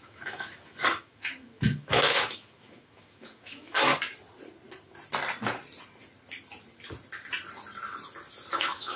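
Close-up eating sounds of a meal eaten by hand from steel plates: rice and dal being mixed and squished, scattered small clinks and crunches, and two loud crisp crunches about two and four seconds in. Near the end, dal is poured from a steel bowl onto rice.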